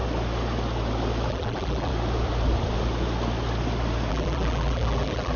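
Small, fast-flowing mountain brook rushing over stones: a steady, unbroken rush of water.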